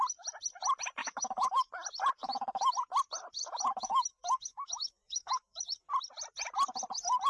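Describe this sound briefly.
White-breasted waterhen chicks calling for their mother: dense runs of short repeated calls.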